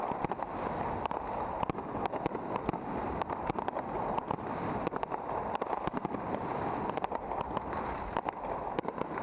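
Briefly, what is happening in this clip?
Aerial firework shells bursting overhead in a dense, unbroken run of pops and crackles.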